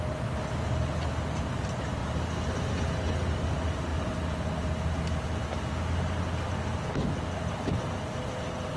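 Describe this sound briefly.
Car engine running low and steady, with a few sharp car-door clunks.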